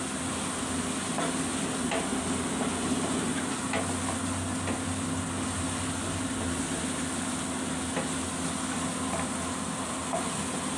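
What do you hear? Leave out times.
A spatula stirring and scraping a thick masala paste of onion, ginger, tomato and ground spices frying in oil in a kadai, over a steady sizzle.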